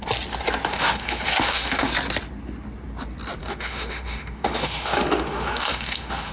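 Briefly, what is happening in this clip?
Watch packaging being opened by hand: tearing, crinkling and rustling of the wrapping in irregular bursts, with occasional sharp clicks and taps.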